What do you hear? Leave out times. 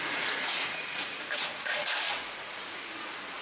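Street traffic.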